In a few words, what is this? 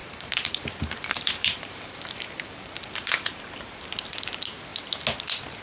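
hand lotion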